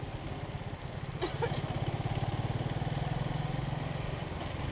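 Motorcycle engine running while riding, heard from the rider's own bike. About one and a half seconds in, its low pulsing note gets stronger and louder for a few seconds. A brief high-pitched sound comes just as it swells.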